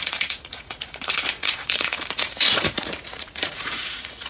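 Crinkling and crackling of a plastic comic-book bag being handled, in irregular bursts, with one loud sharp crackle about two and a half seconds in.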